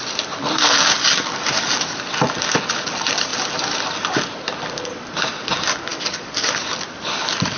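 Tissue paper rustling and crinkling as a folded strip is handled and fitted into a book's hinge, louder about a second in, with a few light taps.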